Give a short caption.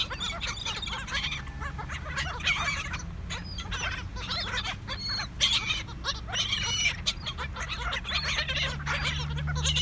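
Flock of laughing gulls calling continually over one another as they crowd around food, many short overlapping squawks. A low rumble of wind on the microphone runs underneath.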